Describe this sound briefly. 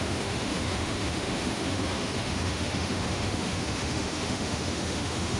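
River rapids rushing steadily over and between rocks.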